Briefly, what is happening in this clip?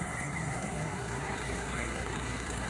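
Walk-behind snowblower engine running steadily as the machine clears and throws snow.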